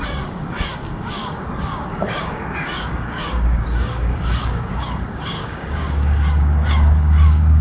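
Birds calling over the water: a run of short, sharply pitched calls, about two a second. A low rumble comes in past the middle and gets louder near the end.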